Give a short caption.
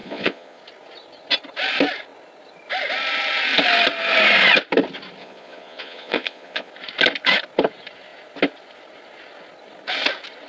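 Hand work with small wooden strips and a metal straightedge on a wooden workbench: scattered clicks and knocks as the parts are set down and shifted.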